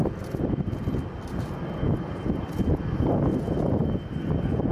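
Tupolev Tu-154 three-engine jet airliner climbing out after takeoff: a loud, low jet engine rumble that swells and dips without a break.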